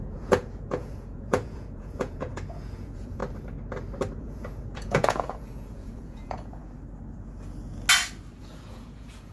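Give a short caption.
Hand work on a scooter's plastic body panels: scattered clicks, knocks and metallic clinks of tools, screws and panels being handled, with screws clinking into a steel parts tray. A steady low hum runs underneath.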